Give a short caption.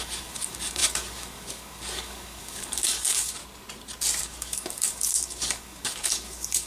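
Blue painter's tape being peeled off a foam float in short, irregular rips, with crinkling as the strips are handled.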